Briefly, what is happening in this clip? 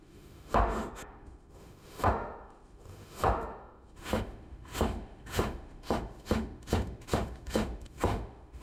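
Kitchen knife chopping green onions and ginger on a wooden cutting board. A few spaced strokes come first.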